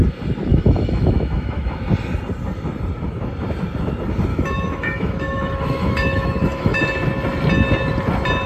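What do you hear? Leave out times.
1906 Baldwin 4-8-0 steam locomotive pulling a passenger train past, its running gear and cars rumbling.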